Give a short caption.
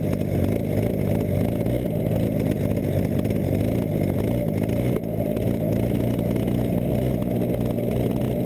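Racing kart's small engine running continuously, heard close up from the kart itself.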